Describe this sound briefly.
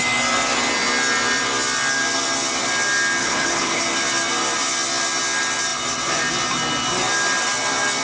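Table saw running.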